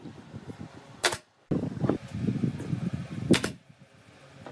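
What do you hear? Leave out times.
Pneumatic nail gun firing into pine boards.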